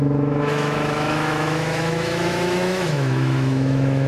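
Infiniti Q50's engine heard from inside the cabin, running straight out of the test pipes with no axle-back fitted: a loud, steady exhaust drone at part throttle. The pitch drops about three seconds in, as the revs fall.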